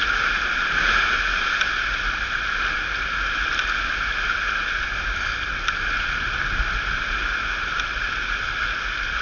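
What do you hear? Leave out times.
Sea water sloshing and lapping around a sea kayak's hull as it is paddled through chop, with wind rumbling on the microphone.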